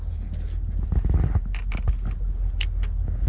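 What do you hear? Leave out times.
Small metallic clicks and scrapes of pliers and hooks as a lure is worked out of a grouper's mouth, over a steady wind rumble on the microphone.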